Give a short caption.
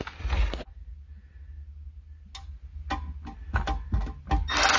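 A cordless power tool, a power ratchet or driver on a socket and extension, spinning bolts on a Sea-Doo's exhaust J-pipe.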